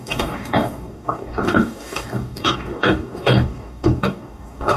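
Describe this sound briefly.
Eating utensils clinking and scraping against dishes and a cooking pan in irregular sharp clicks and clatters.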